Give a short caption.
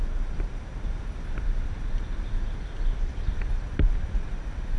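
Low rumble of wind and movement noise on the microphone of a camera carried along at a brisk walking pace.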